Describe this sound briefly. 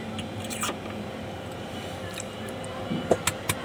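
A few faint, scattered clicks and taps over a low steady hum: multimeter test leads and probes being handled and brought to the circuit board for a voltage check.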